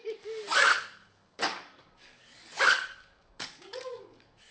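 A dog barking, a few short sharp barks about a second apart, with a shorter call near the end.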